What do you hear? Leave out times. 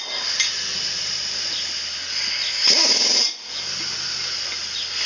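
Pneumatic impact wrench firing in about eight short bursts on the spreader's hub nuts.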